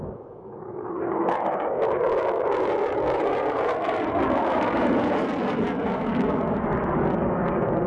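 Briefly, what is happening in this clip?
F-22 Raptor fighter jet's engines in a demonstration flight.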